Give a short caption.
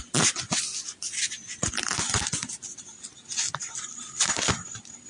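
Handling noise: a scattered run of sharp clicks and short rustles as e-bike wiring, connectors and the phone are handled.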